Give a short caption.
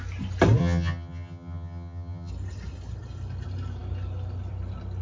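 Fuel pouring from a red metal gas can into an old McCulloch chainsaw's fuel tank, a faint steady trickle.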